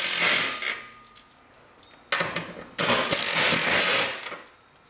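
Cordless impact driver with a socket backing nuts off a wall-mount plate's bolts, in two main runs: one about a second long at the start and a longer one after the middle, with a brief blip between them.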